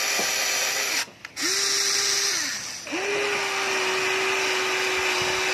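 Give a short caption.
Small electric gear motors of a toy remote-control excavator whining as the boom and bucket move.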